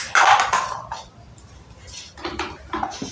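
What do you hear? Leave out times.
Light, scattered clicks and knocks of plastic toy kitchen pieces being handled and set down on a toy stove.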